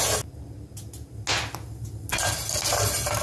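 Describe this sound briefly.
Wooden spatula stirring wheat grains as they dry-roast in a pan: two stretches of dry rustling and scraping, with a sharp click between them.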